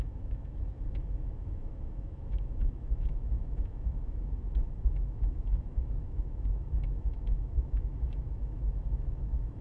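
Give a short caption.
Steady low rumble of a car driving slowly on a paved road, heard from inside the car: engine and tyre noise.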